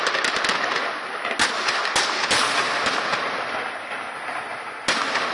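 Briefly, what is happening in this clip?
Fireworks display.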